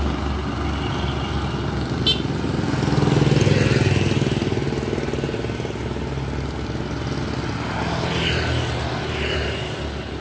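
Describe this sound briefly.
Loaded diesel dump truck approaching and passing close on a road.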